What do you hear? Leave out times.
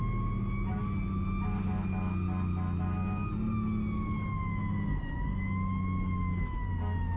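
A fire truck's siren winding up and coasting down again and again in uneven rises and falls, heard from inside the cab over the truck's engine.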